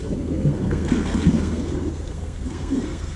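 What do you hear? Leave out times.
Sea waves washing against a rocky shore in several surges.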